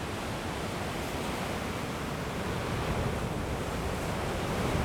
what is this
Soundscapes > Nature
Recording of 10 Beaufort wind waves, storm conditions with very high waves (29-41 feet), dense foam streaks, and reduced visibility at sea. 10 Beaufort winds are equivalent to 55-63 mph or 89-102 km/h. This is a field recording, on the island of Tinos, Greece. Recorder used: ZOOM H2essential in a special foam-protected housing to guard the equipment from the wind and the sea spray.